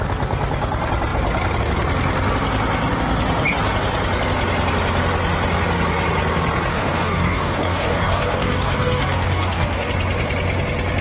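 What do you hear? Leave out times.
Diesel tractor engines running steadily while pulling trailers loaded with earth through deep mud.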